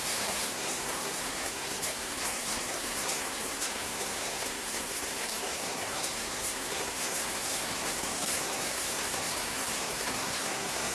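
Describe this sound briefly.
Rain pouring steadily: a dense, even hiss dotted with many sharp ticks of impacts.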